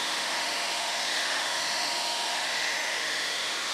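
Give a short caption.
Corded electric dog clippers running with a steady hum as they shave a Lhasa Apso's coat short.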